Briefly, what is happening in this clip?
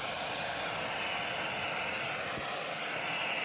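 Loud, steady rushing of an LPG blowtorch flame held against plucked duck carcasses, singeing off the remaining down and pinfeathers.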